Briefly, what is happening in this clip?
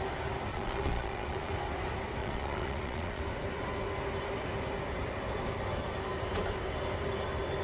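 Intercity passenger coach running at speed, heard from inside the train's last carriage: a steady rumble of wheels on rails with a constant hum, broken by a few brief clicks.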